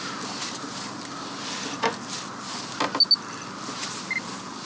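Fishing tackle being handled on a small boat: a few sharp clicks and knocks of rod and reel, two of them in quick succession about three seconds in, over a steady low hum.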